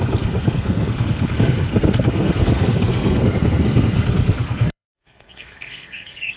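Wind buffeting the microphone, a heavy, uneven low rumble that cuts off suddenly about five seconds in. After the cut, a much quieter outdoor background with faint high chirping.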